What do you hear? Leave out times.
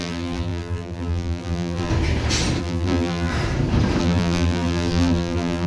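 Volvo B7R LE city bus under way, its six-cylinder diesel and road noise making a steady low rumble, with occasional knocks and rattles.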